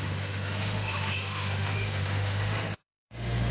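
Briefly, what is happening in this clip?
Remote-control toy excavators working in sand: a steady low engine drone with scattered light clicks.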